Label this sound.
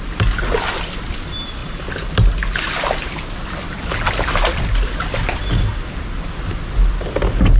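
water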